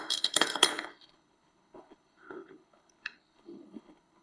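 Small screws dropped into a shallow dish, clattering in a quick run of sharp clicks for about a second. Then a few faint knocks and one small click as the parts are handled and set down on the workbench.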